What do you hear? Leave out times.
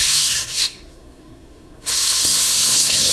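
Atoma #140 diamond plate scraped back and forth over a wet Naniwa Chosera #400 whetstone to flatten it, in long runs of rapid, even strokes with short pauses between.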